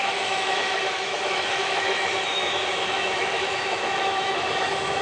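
A long train of empty steel ore wagons rolling past close by: a loud, steady rumble and rattle of wheels on the rails, with several steady ringing tones over the noise.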